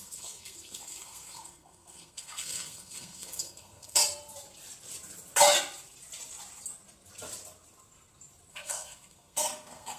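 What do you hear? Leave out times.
Metal pots, plates and utensils clattering and clinking as they are handled and set down on a kitchen counter, with a few sharper clangs that ring briefly.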